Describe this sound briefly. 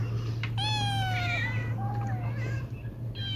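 Kitten meowing over and over.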